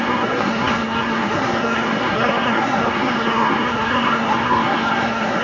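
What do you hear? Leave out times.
Steady electrical hum and hiss, with a low hum and a few faint fixed tones over it, unchanging throughout.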